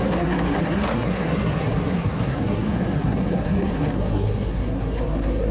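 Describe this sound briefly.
1965 Land Rover Series IIa driving over a snowy track, heard from inside the cab: a steady engine and drivetrain drone with a held whine, body rattles and a few sharp knocks.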